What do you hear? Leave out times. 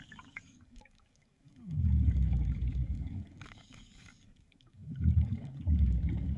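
A diver breathing underwater through a regulator: a hiss on each inhale.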